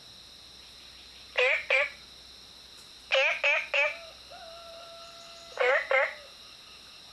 Frogs chirping, Ecological pool, Early morning, Chicken sounds
Zoom H2n MS+XY
Puli Township, Nantou County, Taiwan